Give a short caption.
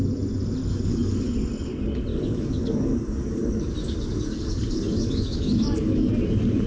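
Small birds trilling and chirping high over a low, steady background rumble.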